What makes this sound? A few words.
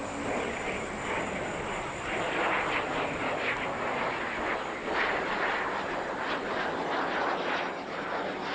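aircraft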